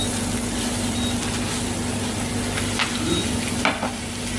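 Frying pan of bacon and sprouts sizzling faintly under a steady low hum, with two sharp knocks, about three seconds in and just before four seconds.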